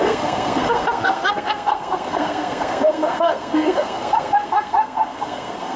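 Steady rush of a waterfall pouring into a plunge pool, with people's voices calling out over it several times.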